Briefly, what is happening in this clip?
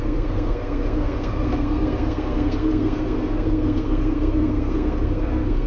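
John Deere 7810 tractor's six-cylinder diesel engine running steadily at full road speed, heard from inside the cab as a constant low drone with a steady hum.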